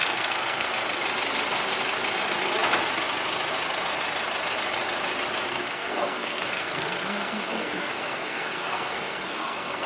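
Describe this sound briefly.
Forklift engine running as the truck pulls away, slowly fading.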